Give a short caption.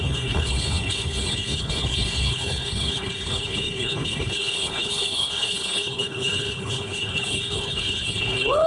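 Vehicle running with a steady drone and road noise.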